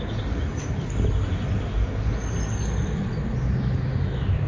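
Cat chewing chunks of wet food from a plastic plate, heard as small scattered clicks over a steady low rumble of street traffic.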